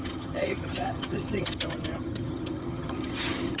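Campfire crackling, with sharp irregular pops that sound like popcorn, under faint background voices.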